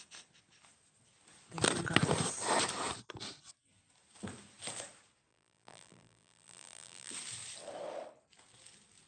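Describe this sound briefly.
Rustling and handling noises close to the microphone in several irregular bursts.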